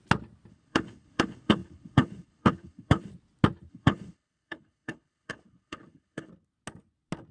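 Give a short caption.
A hand tool striking wood in a long series of sharp knocks, as a toy cart is knocked together from boards.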